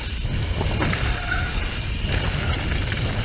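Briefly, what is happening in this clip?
Mountain bike rolling fast down a dirt trail: a steady low rumble of knobby tyres and wind on the microphone, with knocks and rattles of the bike over bumps.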